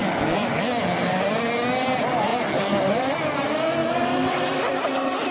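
Engine-powered radio-controlled speedboat running flat out across the water with a high-pitched, screaming engine note. Its pitch wanders up and down as the throttle and the boat's course change.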